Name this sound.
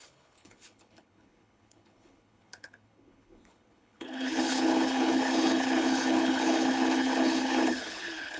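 lathe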